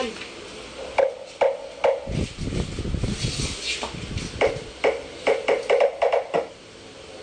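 A string of sharp clicks and knocks, with a low rumbling thump about two and a half seconds in, as subwoofer drivers are handled and wired together on a tile floor. A brief voice is heard at the very start.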